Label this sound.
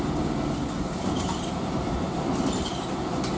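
bus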